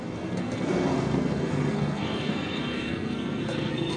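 An engine running steadily, growing louder about a second in.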